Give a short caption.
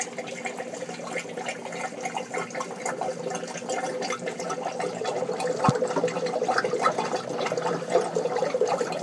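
Air-driven aquarium sponge filter bubbling: a steady gurgle of air bubbles rising through the water.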